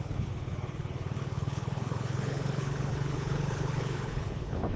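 Engine of a moving road vehicle running at a steady speed, a low even hum mixed with road and wind noise.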